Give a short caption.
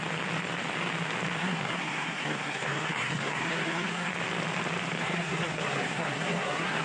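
Heavy rain falling steadily on an asphalt road and the roofs and trees around it, an even, unbroken hiss.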